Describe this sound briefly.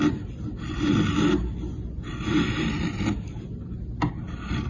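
Steel bench chisel pushed by hand, paring shavings off the corner of a hardwood cabinet face frame.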